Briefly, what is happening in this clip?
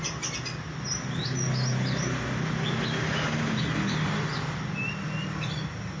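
Oriental magpie-robin, a young caged male, singing in short scattered chirps and whistled notes over a steady low rumble.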